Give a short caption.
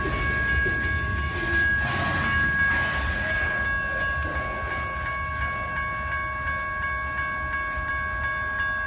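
Freight cars of covered hoppers and lumber-loaded flatcars rolling past at a grade crossing, a steady low rumble of wheels on rail. Over it, the crossing's warning bell rings on in a steady two-pitched tone.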